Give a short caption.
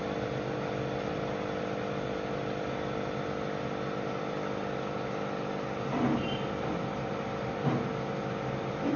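Steady electric hum of an aquarium's air pump.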